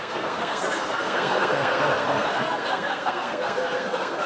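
Studio audience laughing hard after a punchline, one long, steady wave of crowd laughter.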